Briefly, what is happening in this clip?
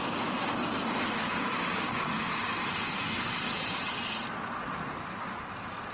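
Wind rushing over an action camera's microphone while riding a road bike along a road, with a steady mix of wind and road noise.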